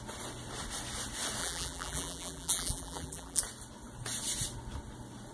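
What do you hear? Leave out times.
Paper napkin rustling as hands are wiped with it and it is crumpled.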